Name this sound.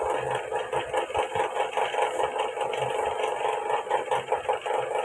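motor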